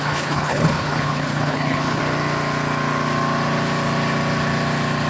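Airless paint sprayer running steadily: a constant machine hum with a thin higher tone above it.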